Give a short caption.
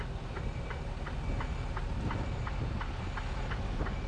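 Mercedes-Benz Actros truck's diesel engine running at low speed, heard in the cab.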